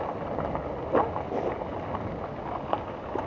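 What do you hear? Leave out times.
Mountain bike rolling over a dirt singletrack: steady wind noise on the microphone and tyre rumble, with a few sharp clicks and rattles.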